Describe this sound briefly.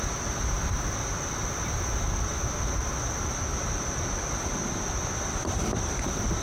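Insects trilling on one steady high note throughout.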